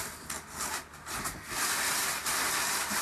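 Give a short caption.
Cardboard shipping box being opened and rummaged by hand: irregular scraping and rustling of cardboard flaps and packing material.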